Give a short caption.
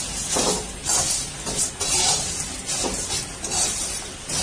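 A spatula stirring and tossing a dry mix of puffed rice, peanuts and fox nuts in a metal kadhai.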